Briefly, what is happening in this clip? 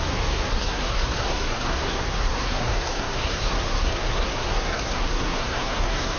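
Steady rain falling on a surface, with fine scattered droplet ticks.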